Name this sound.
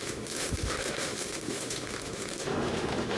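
plastic packaging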